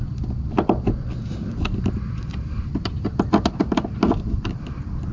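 Hand screwdriver turning a screw into diamond-plate sheet metal to fasten an AC port plug: a run of sharp, irregular clicks and taps.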